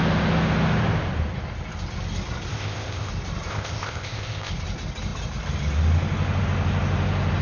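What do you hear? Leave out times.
Ford Torino's V8 engine idling steadily.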